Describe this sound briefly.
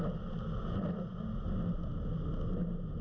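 Eliminator 31 XO Speedster powerboat running at high speed: a steady, loud engine drone mixed with the rush of wind and water.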